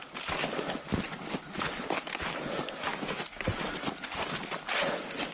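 Footsteps crunching and shuffling through dry fallen leaves, in an irregular walking pace with a steady crackle between steps.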